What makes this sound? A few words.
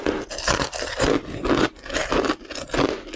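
ice chewing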